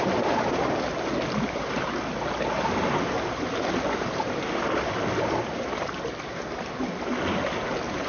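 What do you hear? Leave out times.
Seawater lapping and sloshing against rocks right beside the microphone, in uneven surges, with a few sharp slaps.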